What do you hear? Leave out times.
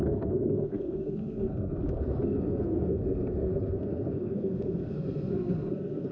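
Underwater sound picked up by an action camera in its waterproof housing during a scuba dive: a steady, muffled rumble with bubbling and wavering low tones from the water and the divers' breathing.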